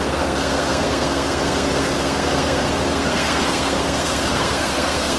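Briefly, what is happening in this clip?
A heavy engine running steadily at a constant speed: a continuous, even drone with no revving.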